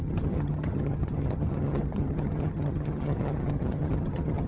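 Hooves of a harness horse striking a dirt track at speed, a quick even beat, over steady wind noise on the microphone.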